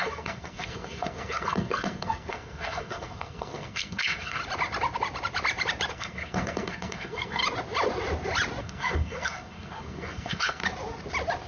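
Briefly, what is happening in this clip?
Fingers and nails scratching and tapping on a plastic cup: a faint, irregular run of short scratches and clicks.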